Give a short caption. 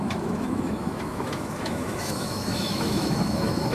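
Hunslet 2-6-2T narrow-gauge steam locomotive 'Russell'.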